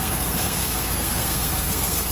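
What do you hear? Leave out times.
Coin-operated rice milling machine running with a steady mechanical drone as it mills rice, the grains streaming down its chute into the bag.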